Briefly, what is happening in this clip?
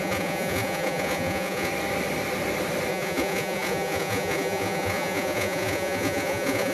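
CNC router's spindle running steadily while it carves wood: an even hiss with a steady tone over it.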